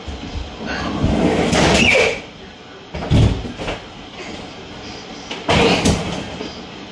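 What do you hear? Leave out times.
Kitchen knocks and clatter as things are put away, among them the refrigerator door being swung shut.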